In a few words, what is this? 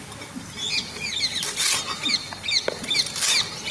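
knife cutting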